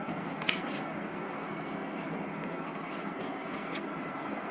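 Plastic set square, pencil and hands sliding and scraping on drawing paper: two brief swishes over a steady background hiss.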